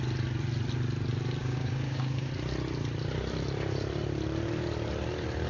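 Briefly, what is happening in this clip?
Battered banana pieces frying in a pan of hot oil, with light crackling over a steady low rumble.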